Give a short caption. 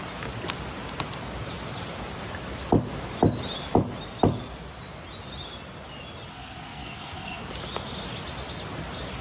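Axe chopping into a slender wooden pole with sharp, separate blows.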